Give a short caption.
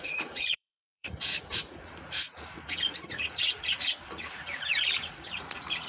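A group of budgerigars chattering with rapid, high-pitched chirps and warbles.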